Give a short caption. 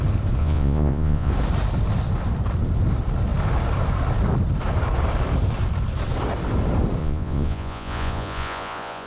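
Wind buffeting a body-worn action camera's microphone while skiing downhill, a heavy rumble, with the skis' hiss over packed snow swelling at each turn.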